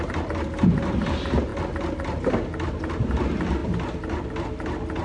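Computerised embroidery machine stitching out a design, its needle going with a fast, even clatter, with a soft knock about half a second in.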